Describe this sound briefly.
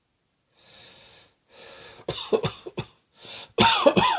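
A person coughing hard in repeated fits, several bouts trailing off in a falling, voiced cough.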